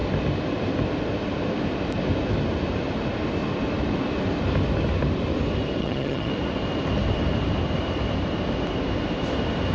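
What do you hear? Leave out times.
Kawasaki R160B subway train with Alstom propulsion running along the track: a steady, even rumble of wheels and running gear.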